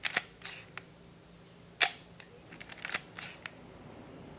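Voigtländer R2A rangefinder film camera being worked: sharp shutter clicks with short ratcheting strokes of the film advance lever between them. The two loudest clicks come about two seconds in and near the end.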